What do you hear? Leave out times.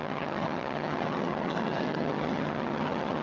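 Steady roar of road traffic.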